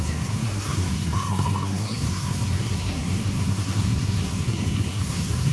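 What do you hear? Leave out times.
Birds calling outdoors.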